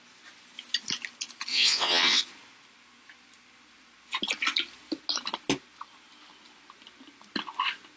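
Plastic drink bottle crackling and clicking in the hand in three short bouts while it is drunk from.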